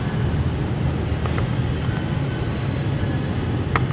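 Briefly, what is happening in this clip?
Steady low rumble of supermarket background noise.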